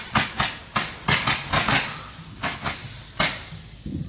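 Multi-shot firework cake firing: a quick run of sharp bangs, about three a second, thinning out and stopping about three and a half seconds in.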